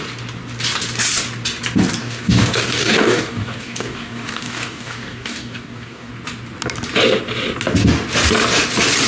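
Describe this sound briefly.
Paper gift bags and tissue paper rustling and crinkling as cats paw at them and push their heads inside, with a gift bucket knocking and scraping on a hardwood floor.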